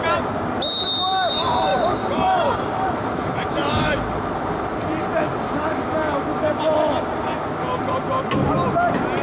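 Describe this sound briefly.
Field sounds of a lacrosse game.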